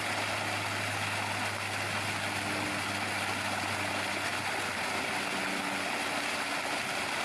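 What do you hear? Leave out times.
Steady machine-like drone.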